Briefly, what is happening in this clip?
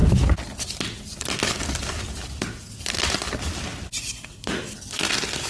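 Hands squeezing and crumbling soft blocks of gym chalk into powder.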